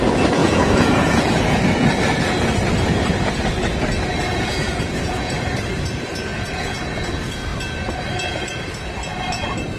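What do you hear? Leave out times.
Freight train's tank cars and loaded centerbeam flatcar rolling past on steel wheels.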